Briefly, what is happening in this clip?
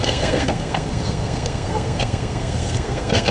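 Clinks and scrapes of a utensil against a frying pan and plate as food is served from the pan on a campfire grill.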